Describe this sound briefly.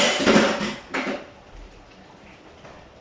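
Kitchen utensils and dishes clattering: two sharp knocks of things set down on the counter.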